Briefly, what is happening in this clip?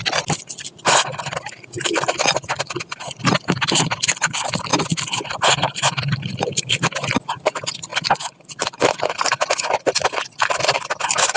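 Close-miked ASMR eating sounds: wet chewing, lip smacks and squelches of rice and mutton curry mixed and eaten by hand, a dense run of small clicks throughout.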